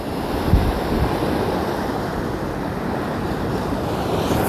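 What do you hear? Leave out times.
Ocean waves breaking on a beach.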